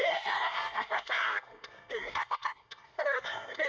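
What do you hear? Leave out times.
Excited high-pitched voices shrieking and laughing, ending in a quick run of short laughing yelps.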